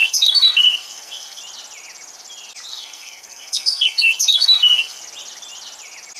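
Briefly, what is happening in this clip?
Male Eurasian blackcap singing.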